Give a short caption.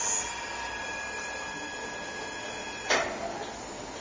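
Industrial ultrasonic cleaning line running.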